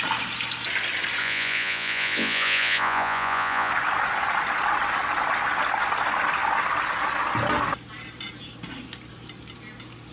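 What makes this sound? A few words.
frying pan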